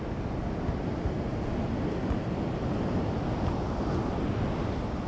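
Steady rush of breaking ocean surf on a sandy beach, with wind buffeting the microphone.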